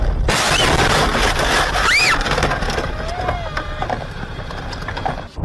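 Car striking a wheel loader's raised bucket: a sudden loud crash about half a second in as the windshield shatters, then a rough clatter of breaking glass and debris. A person cries out over it.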